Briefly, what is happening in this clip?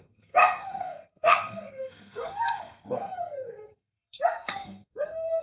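Five-week-old puppies yapping.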